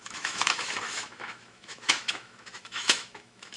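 Sheets of printer paper rustling and crinkling as they are handled, with a few light clicks. About three and a half seconds in, a freshly sharpened Mora knife slices through a sheet of paper in one brief hiss, a test of its edge.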